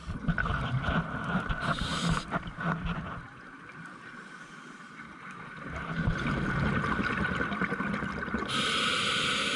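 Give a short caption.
Scuba diver breathing through a regulator underwater.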